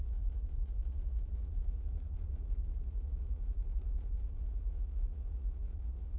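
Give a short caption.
Moving city bus heard from inside.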